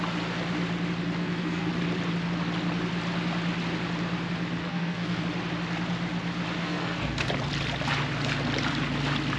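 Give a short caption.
Wind on the microphone with a low steady hum.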